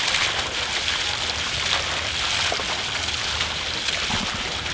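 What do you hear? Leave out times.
Garden fountain running: a steady splashing hiss of water falling into its basin.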